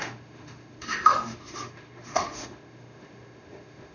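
A few short scrapes and knocks of glass canning jars being handled on the counter as pickling cucumbers are packed into them, with one sharper clink about a second in.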